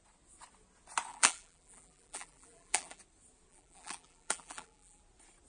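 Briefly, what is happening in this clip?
Plastic audio cassette cases clacking against each other as they are picked up and shuffled through the stacks.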